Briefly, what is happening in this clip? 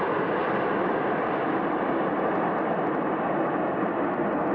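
Twin-engine wide-body jet airliner's engines on the runway as it passes and draws away.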